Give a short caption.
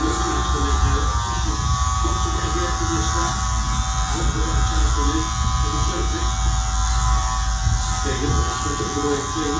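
Electric hair clippers running with a steady, even buzz during a haircut. There are scattered light ticks as the clippers and comb work through the hair.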